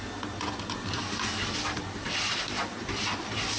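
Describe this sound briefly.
A screwdriver turning a screw in a flush-mounted wall socket's metal mounting frame: faint, irregular small clicks with a few short scrapes of metal on metal.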